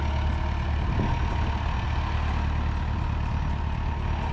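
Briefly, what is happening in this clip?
Massey Ferguson 175 tractor's engine running steadily as the tractor drives off along a dirt track.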